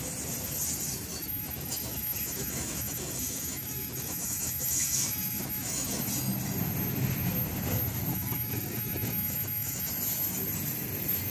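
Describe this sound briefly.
Florida East Coast Railway intermodal freight cars, double-stack container well cars and trailer flat cars, rolling past close by: a steady rumble of steel wheels on the rails.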